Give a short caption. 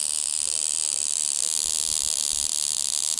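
Flyback transformer driven by a 556 timer circuit from a 9 V battery, running with a small high-voltage arc between its output wires: a steady high-pitched whine and buzz.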